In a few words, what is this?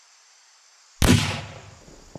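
gunshot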